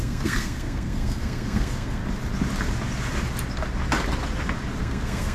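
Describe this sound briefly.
Steady low rumble of a vehicle in motion.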